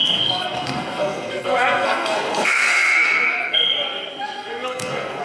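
Basketball game in a gym with an echo: several short, high squeaks of sneakers on the hardwood court, the ball bouncing and people's voices.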